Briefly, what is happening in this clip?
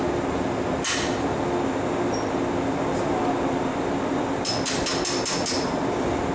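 Steady electrical hum of two stationary electric train sets, broken by scattered metallic clicks and clanks from the coupling work between their car ends.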